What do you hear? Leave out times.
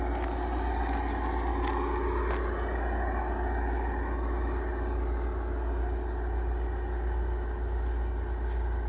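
A vehicle running steadily with a deep rumble and shifting mid-pitched whines.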